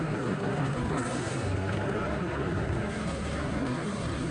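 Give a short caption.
General Electric-designed SAR diesel-electric locomotives, among them 35 Class 35-043 (a GE U15C), running under load as they haul a long train of wagons past, with engine and wheel noise throughout.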